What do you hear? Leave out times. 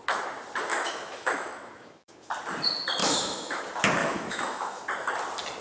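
Table tennis ball clicking.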